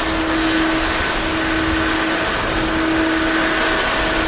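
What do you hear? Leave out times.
Boeing 787-9 Dreamliner's Rolls-Royce Trent 1000 turbofans at take-off thrust through the take-off roll and lift-off.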